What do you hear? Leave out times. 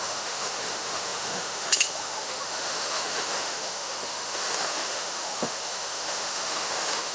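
Steady outdoor hiss of campsite ambience, with a few sharp clicks and knocks.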